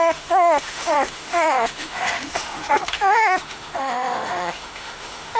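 Cocker spaniel puppies whimpering: a quick run of short, high-pitched squeaky whines, about two a second, then longer drawn-out whines in the last couple of seconds.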